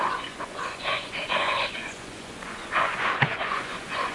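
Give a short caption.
Young wolverines wrestling in the snow and calling, in a run of short, irregular bursts.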